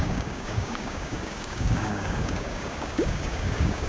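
Wind buffeting the microphone in irregular low gusts, over the wash of the sea around a kayak.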